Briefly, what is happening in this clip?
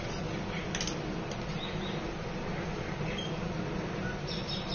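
Tomato sauce simmering in an aluminium kadai on a gas stove: scattered small pops and crackles over a steady low hum, with a few faint high chirps.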